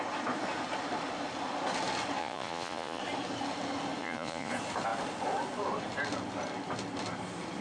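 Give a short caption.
Streetcar's nose-suspended (tsurikake) traction motor drive whining as the tram accelerates under power.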